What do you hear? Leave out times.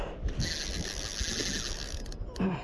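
A spinning fishing reel working under the load of a hooked bat ray.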